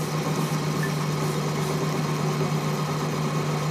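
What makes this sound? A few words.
lathe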